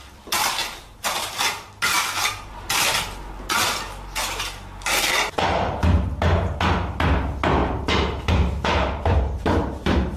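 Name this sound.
hand tamper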